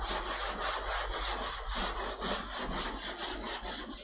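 Felt blackboard eraser rubbing across a chalkboard in repeated back-and-forth strokes, wiping off chalk.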